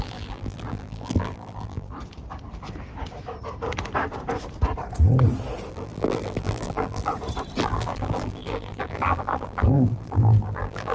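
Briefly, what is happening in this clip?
Dogs panting while play-fighting, with a few short low vocal sounds from them part-way through.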